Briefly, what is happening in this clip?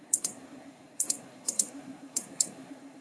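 Computer mouse clicking, about six sharp clicks at uneven intervals, over a faint steady low hum.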